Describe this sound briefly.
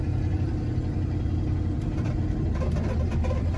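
Chevy K20 plow truck's 350 V8 running under load, heard from inside the cab, as the truck drives its plow blade into a snowbank.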